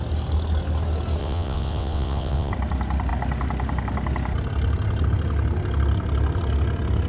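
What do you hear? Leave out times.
Diesel engine of an abra, a wooden Dubai Creek water taxi, running steadily under way with a deep, loud rumble, with water and wind noise over it.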